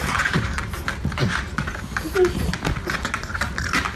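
Rapid light clicking and scuffling from a pug in a dog wheelchair scrabbling and tussling on a wooden floor, with a few short grunts in between.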